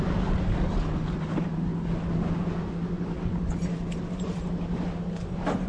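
A boat motor running steadily, a low even hum with wind and water noise, and a single sharp click near the end.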